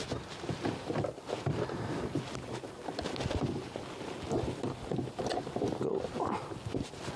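A flat screwdriver prying the plastic trim off a Dodge Caravan's sliding door: irregular clicks, creaks and scrapes of plastic against metal, with a sharp click near the end.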